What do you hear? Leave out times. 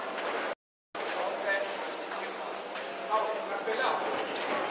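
Indoor sports-hall ambience with a murmur of many people talking and scattered sharp clicks.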